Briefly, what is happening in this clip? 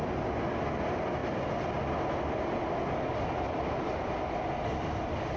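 Toei Shinjuku Line subway train running between stations, heard from inside the car.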